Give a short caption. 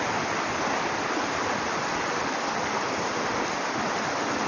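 Rocky mountain stream rushing over stones.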